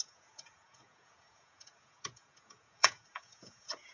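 Scattered sharp clicks of a small flathead screwdriver prying at the little plastic tabs inside a 2003 Toyota Tundra's interior door handle, the loudest about three seconds in.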